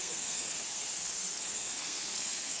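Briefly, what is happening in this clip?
Waterfall: a steady rush of water pouring down a cliff into a pool.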